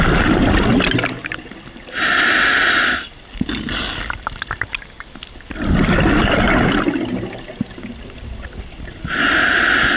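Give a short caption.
Scuba diver breathing through a regulator underwater.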